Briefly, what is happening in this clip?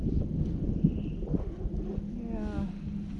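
Wind buffeting the microphone.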